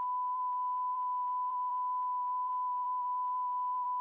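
A single high, pure beep tone held without a break: a censor bleep laid over a spoken name.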